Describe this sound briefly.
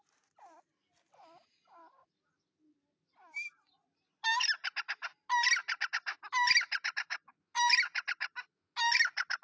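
Grey francolin (teetar) calling.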